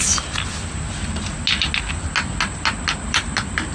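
Chunky plastic toy building blocks clicking and knocking against each other and the tile floor: an uneven run of about a dozen short, light clicks starting about one and a half seconds in.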